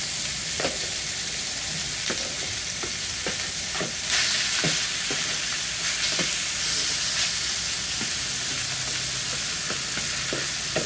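Chopped seasoned chicken and onions sizzling as they are tipped out of a container onto a hot griddle: a steady high hiss with scattered light knocks and scrapes, swelling briefly about four seconds in.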